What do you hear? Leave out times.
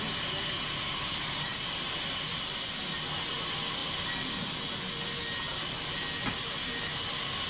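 Sawmill band saw running and cutting lengthwise through a large log as it is pushed along the table: a steady, even high hiss of blade in wood, with a couple of small knocks.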